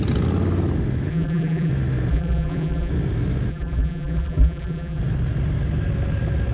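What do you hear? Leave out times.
Several motorcycle engines idling and revving at low speed, pitch rising and falling with the throttle; among them is the camera rider's BMW S 1000 XR.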